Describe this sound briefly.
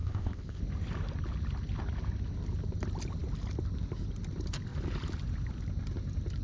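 Hands working through wet mud and shallow water, with small squelches, splashes and clicks scattered throughout, over a steady low rumble.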